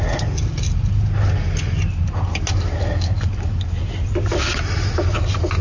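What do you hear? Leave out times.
Small clicks and scrapes of a screwdriver and a plastic wiring plug being worked onto a Prius crankshaft position sensor.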